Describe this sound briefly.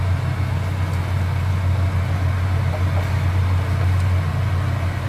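A steady low mechanical hum, with a few light clicks of a wooden spoon against a metal cooking pot.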